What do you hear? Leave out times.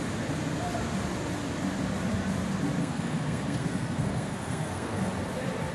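Steady din of a busy indoor play hall: echoing background chatter and children's voices over a constant wash of noise.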